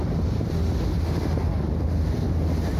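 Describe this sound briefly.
A whale-watching boat's engine droning steadily under way, with wind buffeting the microphone and a wash of water noise.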